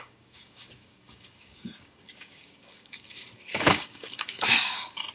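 Paper towels rustling and crumpling in a hand while wiping up a small spill, with scattered small clicks and knocks; the loudest crumpling comes about three and a half and four and a half seconds in.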